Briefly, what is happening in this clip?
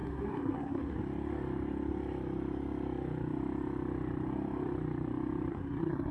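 ATV engine running under load while riding over sand.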